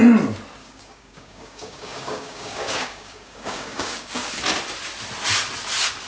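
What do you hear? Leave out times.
Kitchen handling noise off-camera.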